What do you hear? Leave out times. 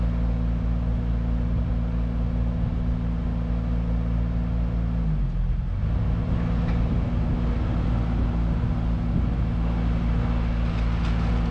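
Diesel engine of a truck-mounted mobile crane running steadily, driving the crane's hydraulics during a lift.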